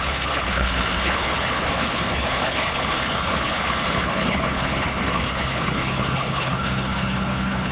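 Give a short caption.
Heavy diesel engine of earthmoving equipment running steadily at low revs.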